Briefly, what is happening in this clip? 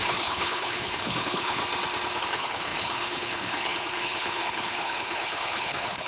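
VST Shakti 130 DI power tiller's single-cylinder diesel engine running as the tiller works the soil. Its pitch holds steady.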